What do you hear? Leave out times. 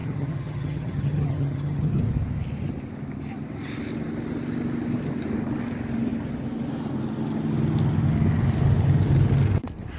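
Wind buffeting the phone's microphone outdoors.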